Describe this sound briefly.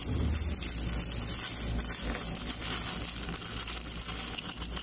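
Clear plastic packet of small fishing tackle crinkling and rustling as it is handled and opened by hand, with many small crackles, over a steady low hum.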